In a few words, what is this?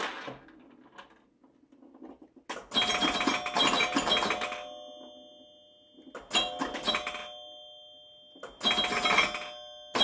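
bell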